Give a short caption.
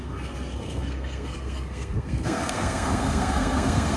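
Wind rumbling on the microphone.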